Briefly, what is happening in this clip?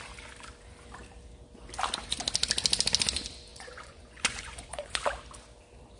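A hooked crucian carp splashing at the water's surface as it is played in. A few single splashes.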